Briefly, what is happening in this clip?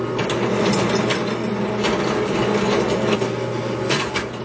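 Metal-cutting bandsaw sawing the gates and sprue off a cast aluminum bronze hatchet head: a steady motor hum under a dense rasping of the blade through the bronze.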